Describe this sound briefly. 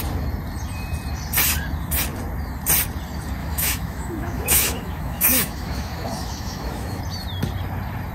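Aerosol spray paint can hissing in many short bursts.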